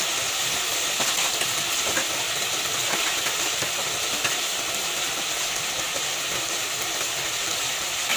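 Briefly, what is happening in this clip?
Pork belly sizzling steadily in a clay pot as its sauce cooks down, with a few sharp clicks and scrapes from a wooden spatula against the pot.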